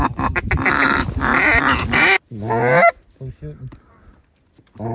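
Canada goose honks and clucks: a fast, overlapping run of calls that cuts off suddenly about two seconds in, then a single honk, and a last honk rising in pitch near the end.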